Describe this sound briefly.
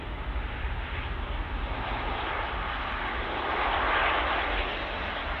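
Airbus A330-300 airliner's Rolls-Royce Trent 700 engines rushing as the jet rolls out on the runway just after touchdown.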